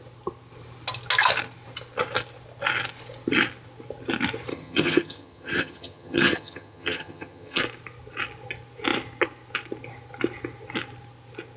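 Brittle microwaved starch chunks crunched between the teeth: a string of sharp, crisp crunches, about one to two a second, the loudest about a second in.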